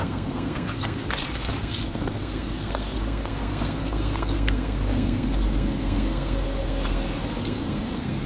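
Siberian husky chewing gooseberries: faint, scattered small wet clicks and crunches.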